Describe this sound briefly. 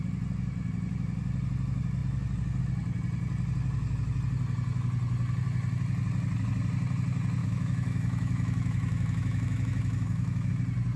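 2016 Triumph Street Twin's 900 cc parallel-twin engine idling.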